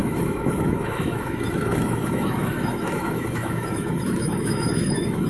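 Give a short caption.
Loud, steady low mechanical drone of a fishing boat's engine and homemade gillnet hauler running while the net is hauled aboard.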